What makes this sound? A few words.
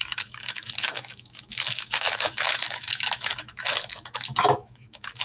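card pack wrapper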